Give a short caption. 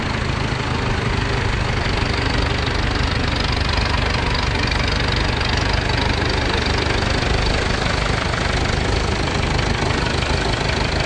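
Massey Ferguson 135 tractor engine running steadily under load while ploughing.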